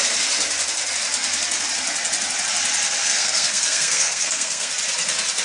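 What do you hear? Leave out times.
Electric Lego train motors and wheels running along the track.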